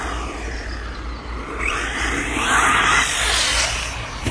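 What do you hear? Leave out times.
Electric radio-controlled car driving on a dirt track, its motor whine rising and falling with the throttle over the noise of tyres on dirt, with a few short knocks.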